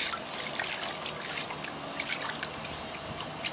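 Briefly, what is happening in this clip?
Water from a garden hose trickling steadily into a plastic tub.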